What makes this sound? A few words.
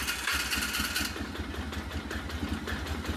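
UTV engine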